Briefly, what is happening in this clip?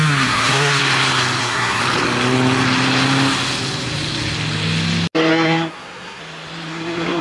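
Citroën Saxo VTS 1.6 16-valve four-cylinder engine revving hard, its pitch climbing and falling repeatedly through gear changes and lifts.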